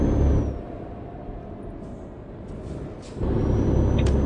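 Low engine and road rumble inside a moving vehicle. It drops sharply just under a second in and comes back loud about three and a half seconds in, with a faint high whine during the loud stretches.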